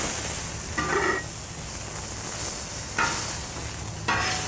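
Two 80/20 ground-beef patties sizzling steadily on a hot flat-top griddle, with a few sudden louder crackles about a second in, three seconds in and near the end.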